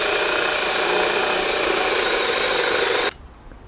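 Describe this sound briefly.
Electric drill running steadily with a motor whine, boring holes into the plywood dolly plate for the tripod feet.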